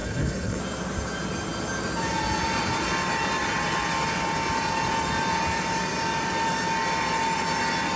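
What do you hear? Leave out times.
Baker band sawmill running steadily.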